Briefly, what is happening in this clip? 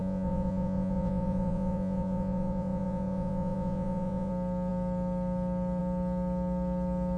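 Steady electrical hum with a buzzy stack of overtones, unchanging throughout: mains hum on the recording's soundtrack.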